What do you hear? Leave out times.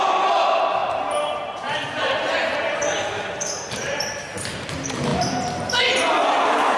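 Live futsal play in a large indoor hall: players and spectators shouting, with the thuds of the ball being kicked and struck on the wooden court.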